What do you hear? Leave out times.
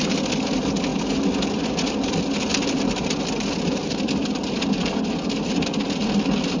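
Inside a car in the rain.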